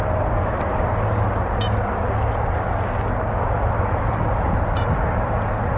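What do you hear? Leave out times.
Distant GE ES44AC diesel locomotives running as rear distributed-power units on an empty coal train, a steady low drone with the rumble of the train, fading slowly as it moves away.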